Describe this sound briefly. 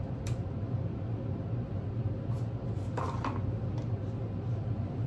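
Fast-food paper and cardboard packaging being handled: a few soft taps and crinkles.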